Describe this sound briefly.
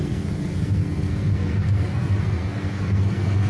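A steady low rumble, with light splashing and sloshing of water as a plucked duck is rubbed and washed by hand in a plastic basin.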